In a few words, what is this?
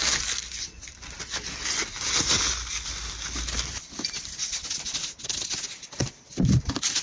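plastic bag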